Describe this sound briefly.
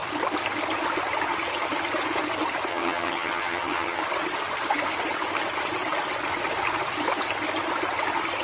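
Rushing river water, a steady, unbroken rush of white-water rapids.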